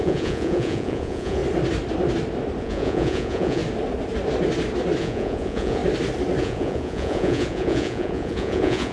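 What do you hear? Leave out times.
Y500 series electric commuter train running through the station at speed.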